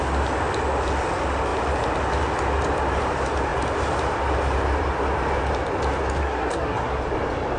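Steady low rumble of a moving vehicle heard from inside the cabin, with a few faint clicks.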